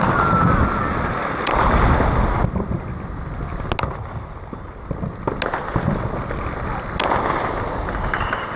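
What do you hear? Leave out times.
Aerial fireworks bursting: a long, irregular series of sharp bangs and pops, some single and some in quick clusters of two or three, over a steady background rumble.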